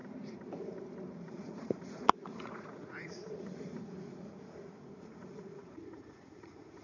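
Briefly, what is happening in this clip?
Gusty wind rumbling steadily on the microphone, broken by several sharp knocks.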